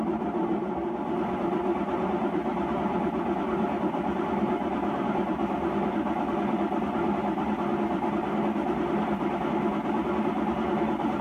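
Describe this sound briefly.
Hotpoint top-load washing machine spinning its empty drum in spin test mode, with a steady roar from failed tub bearings.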